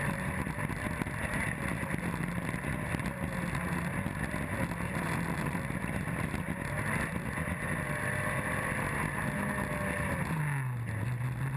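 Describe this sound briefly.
Off-road rally buggy's engine heard on board, running hard along a dirt stage.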